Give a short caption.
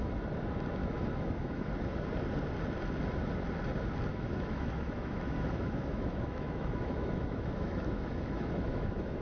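Wind buffeting the microphone of a camera on a road bike descending at speed, a loud steady roar mixed with the rush of tyres on asphalt. A faint steady whine runs under it.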